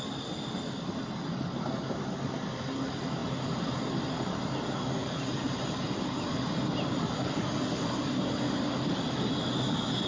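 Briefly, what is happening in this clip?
LMS Jubilee class 4-6-0 steam locomotive 45690 and its coaches rolling in over station pointwork, a steady rumble of wheels and rail noise growing louder as it comes near.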